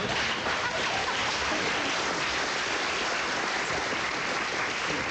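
Studio audience applauding steadily, with some laughter near the start.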